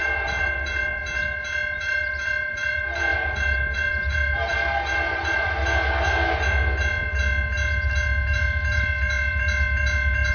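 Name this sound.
train horn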